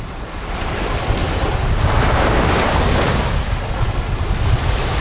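Small sea waves washing up a sandy shore, one wash swelling and hissing about one and a half seconds in before easing off, with wind buffeting the microphone as a low rumble.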